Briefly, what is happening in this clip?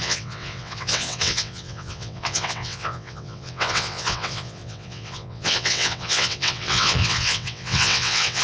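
Plastic shrink wrap crinkling and tearing as it is peeled off a metal Poké Ball tin, with irregular sharp clicks and knocks from handling the tin.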